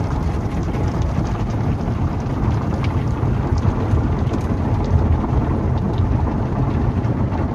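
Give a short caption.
Automatic car wash heard from inside the car's cabin: water and soap spray drumming steadily on the windshield and body, over a steady low rumble.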